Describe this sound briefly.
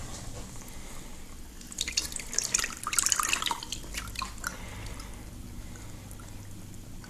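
Ceramic slow-cooker insert, glass jar and metal canning funnel clinking and knocking as they are handled and set down, with a stretch of soft rustling.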